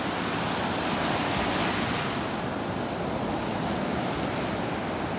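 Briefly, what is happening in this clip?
Pacific surf breaking and washing up a sandy beach: a steady rush of white water that swells louder several times as waves come in.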